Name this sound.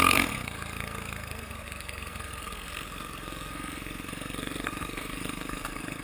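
motorcycle engine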